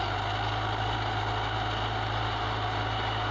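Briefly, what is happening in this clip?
Belarus 510 tractor's diesel engine running steadily under load as it pulls a disc harrow.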